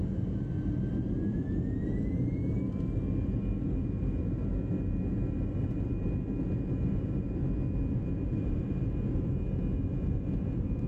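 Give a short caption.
Airbus A320's CFM56 turbofan engines spooling up to full takeoff thrust, heard from inside the cabin.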